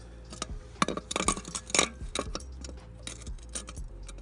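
A series of irregular sharp metallic clicks and clinks as a failed turbocharger off a Subaru WRX is handled and its compressor wheel pushed at by hand. The turbo is seized and won't spin. The clicks are thickest about one to two seconds in.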